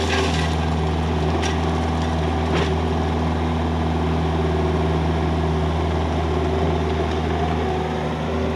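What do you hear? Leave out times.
Vermeer stand-on mini skid steer's engine running steadily as the tracked loader scoops and dumps gravel.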